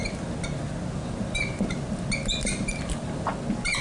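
Neon marker squeaking on a glass lightboard as letters are written: a series of short, faint, high-pitched squeaks, one for each pen stroke.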